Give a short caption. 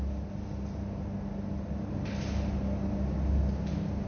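Compressed-air spray gun spraying lacquer onto a wooden stair post.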